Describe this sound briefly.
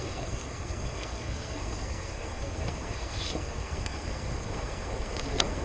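Steady rush of shallow river water running over a rocky riffle.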